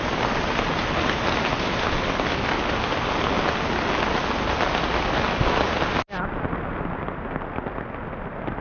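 Steady rain, with close drops pattering on an umbrella. About six seconds in, it cuts abruptly to a quieter, duller rush of rain and water.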